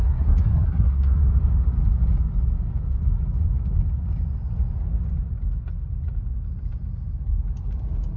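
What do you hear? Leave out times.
The 1979 Lincoln Mark V's V8 engine and its tyres on pavement, heard inside the cabin while the car is being driven.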